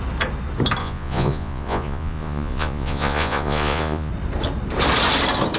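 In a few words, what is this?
engine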